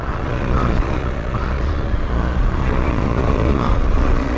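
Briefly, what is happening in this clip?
KTM 390 Adventure's single-cylinder engine running with wind rumble while riding.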